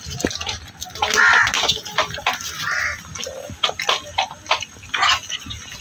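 Several puppies eating curd rice from a plastic tray: a run of irregular wet smacking and chewing clicks.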